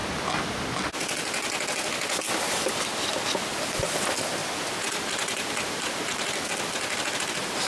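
A felting needle stabbing repeatedly through wool into a foam pad: faint quick ticks at about ten a second, in two main runs with scattered single ticks between.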